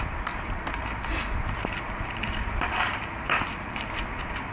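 Very ripe pisang uli bananas being mashed in a bowl with a hand pestle: soft squishing and scraping, with a few sharp clicks, the loudest about three and a half seconds in.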